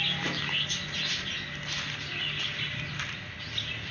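Birds chirping repeatedly in short calls, over a steady low hum.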